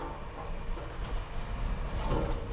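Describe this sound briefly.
Caterpillar 340F hydraulic excavator's diesel engine running under load while its bucket drops large rocks into a dump truck's steel bed.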